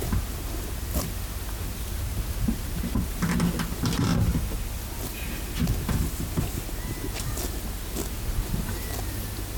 North Hamarsland, Tingwall, Shetland Islands, UK - Eavesdropping on grazing sheep
This is the sound of Pete Glanville's organic Shetland sheep grazing in their field. It is a very quiet recording, but I think that if you listen closely you can hear the sheep grazing in it. Recorded with Naint X-X microphones slung over a fence and plugged into a FOSTEX FR-2LE